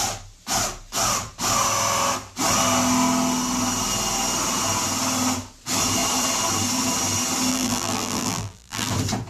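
Cordless drill with a 25 mm spade bit boring a hole through the plastic side of a wheelie bin. It starts with several short bursts on the trigger, then runs in long steady stretches broken by two brief pauses, and dies away near the end.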